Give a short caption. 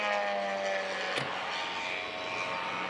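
Radio-controlled aerobatic model airplane's combustion engine and propeller running at high power, its note rising and falling through the manoeuvres.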